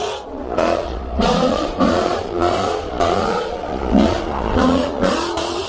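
Car engine revving hard, its pitch climbing and falling again and again in quick swings.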